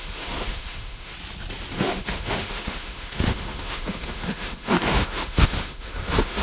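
Dry marsh grass rustling and crackling as handfuls are grabbed and pulled, in irregular crunches that come thicker and louder in the second half.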